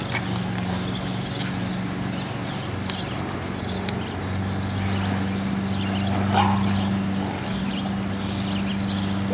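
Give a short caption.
A blue nose pit bull and a boxer playing together on grass: scuffling, light paw and tag noises and short snorts or grunts.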